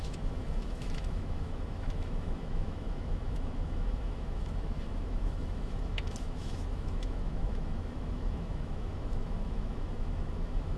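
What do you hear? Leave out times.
Steady low rumble of a car driving on a paved highway, engine and tyre noise heard from inside the car.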